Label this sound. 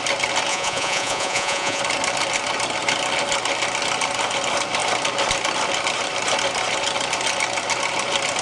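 belt sander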